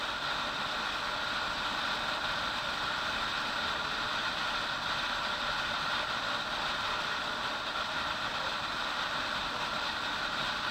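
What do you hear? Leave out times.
Motorcycle cruising at a steady speed: a constant engine drone mixed with wind and road noise on the bike-mounted microphone.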